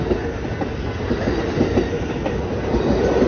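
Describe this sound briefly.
Amtrak Superliner double-deck passenger cars rolling past at speed, wheels clattering over the rail joints.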